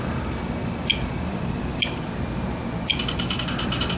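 Three short high beeps from a Spektrum radio transmitter as its roller steps the value up, about a second apart. Right after the third, a Hitec HSR-1425CR continuous-rotation servo starts to run, a fast, even ticking whir as it begins turning the GoPro camera mount.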